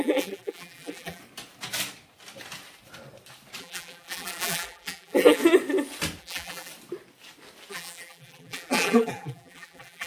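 A Boston terrier tearing and chewing newspaper: crackling paper rustling and ripping, with a few short low growls, louder at the start, about halfway through and near the end.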